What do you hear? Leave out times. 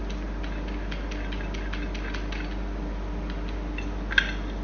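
Light metallic clicks and clinks from the BMW K1200S clutch assembly being handled.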